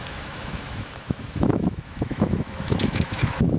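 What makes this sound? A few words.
ambient noise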